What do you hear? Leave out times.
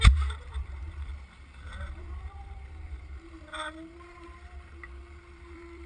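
Boat's motor heard underwater through a towed GoPro housing: a wavering hum over a heavy low rumble of water rushing past the camera.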